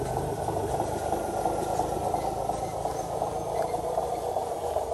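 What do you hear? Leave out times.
Radio-controlled Hino 500 model truck crawling over rough ground, its drive running with a steady, dense buzzing rattle and a thin whine that slowly falls in pitch.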